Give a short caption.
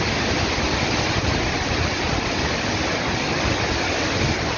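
Waterfall at close range: a loud, steady rush of falling water that holds without a break.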